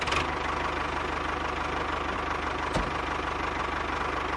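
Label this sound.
rooster, engine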